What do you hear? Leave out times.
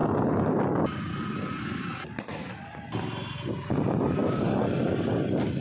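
Loud rushing wind noise on the microphone of a camera being carried along a street, with a few short sharp cracks scattered through it.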